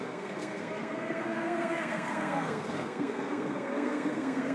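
IndyCar race cars going past one after another at speed, each engine's pitch dropping as the car passes and another car's note rising near the end.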